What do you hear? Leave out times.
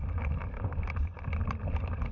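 Mountain bike riding fast over rocky singletrack: a steady clatter and rattle of the frame and parts over the rough ground, with heavy wind rumble on the handlebar-mounted camera's microphone.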